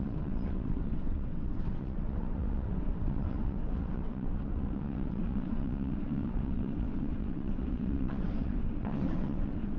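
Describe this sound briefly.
Steady rumble of riding a bicycle down a street: wind rushing over the camera microphone and tyres rolling on rough pavement.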